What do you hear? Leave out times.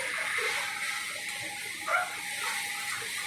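Water just added to hot masala in an aluminium kadai sizzling with a strong hiss that slowly dies away as the pan cools. A metal spatula knocks and scrapes against the pan a few times.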